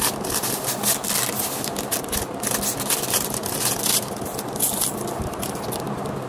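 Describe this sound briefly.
Plastic carry bag and clear plastic packets crinkling and rustling as they are handled and opened, in quick irregular crackles.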